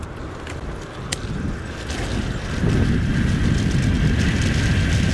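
Wind buffeting the microphone of a camera riding on a moving bicycle, a dense low rumble. It starts abruptly just after the start and grows louder about two and a half seconds in.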